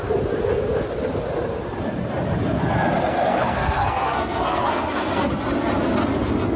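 Blue Angels F/A-18 Super Hornet jets passing by: a loud jet rumble that builds to its loudest around three to four seconds in, then eases off.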